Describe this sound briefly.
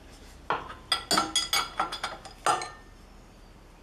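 Steel open-end wrench clinking and clanking against the steel of a milling machine setup as a bolt or nut is broken loose.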